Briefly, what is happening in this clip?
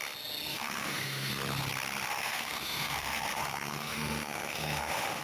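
Align T-Rex 700E electric RC helicopter in flight: a steady rotor buzz with a whine from its electric motor.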